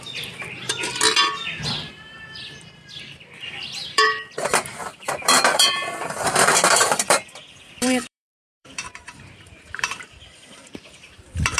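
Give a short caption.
Steel ladle clinking and knocking against steel pots and serving bowls as chicken broth and curry are ladled out.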